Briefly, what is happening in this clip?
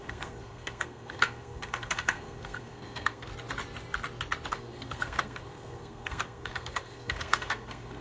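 Fingers typing on a phone's touchscreen close to its microphone.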